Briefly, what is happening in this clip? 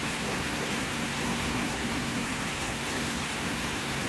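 Weaving shed full of running Picanol OmniPlus 800 air-jet looms: a loud, steady, dense noise of air jets and beating, with a faint steady hum underneath.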